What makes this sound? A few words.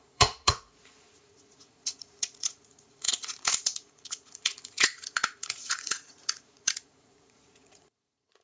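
hand mixer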